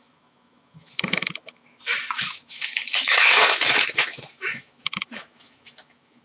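Crinkling and rustling of torn foil card-pack wrappers and trading cards being handled, in several short bursts that are loudest about two and a half to four seconds in, followed by a few light clicks.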